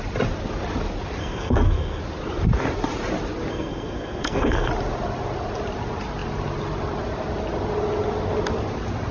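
A few scattered knocks and low thumps, about six, over a quiet background, with a faint drawn-out tone in the second half.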